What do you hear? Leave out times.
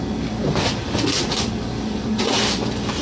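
Crinkling and rustling from kitchen things being handled: light scattered rustles.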